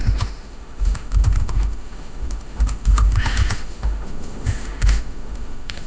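Computer keyboard keystrokes, an irregular run of clicks, with soft low thumps underneath.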